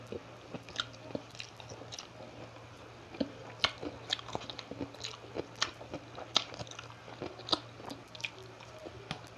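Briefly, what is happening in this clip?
Close-miked chewing of bangus (milkfish): many small wet mouth clicks and light crunches, scattered irregularly.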